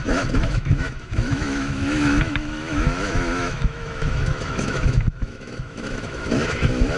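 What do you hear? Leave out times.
Off-road dirt bike engine revving up and down over and over as it is ridden hard on a rough woods trail. Frequent knocks and clatter come from the bike over bumps, heard from the rider's chest.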